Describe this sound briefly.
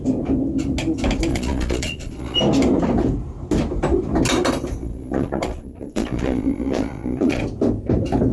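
The wooden running gear of a windmill turning: wooden cogs meshing with a spinning lantern pinion give irregular knocks and creaks.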